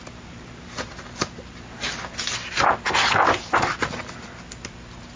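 Pages of a rule book being turned by hand: a couple of faint clicks, then soft paper rustles and brushes in the middle.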